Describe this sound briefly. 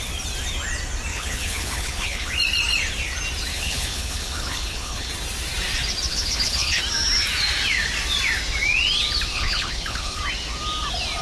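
Outdoor birdsong ambience: many birds chirping and calling throughout, over a steady low rumble of background noise.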